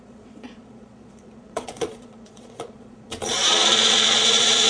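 A few clicks and knocks as the blender cup is handled. Then, about three seconds in, a small bullet-style blender's motor starts and runs steadily with a high whine, grinding black mustard seed with green chilies.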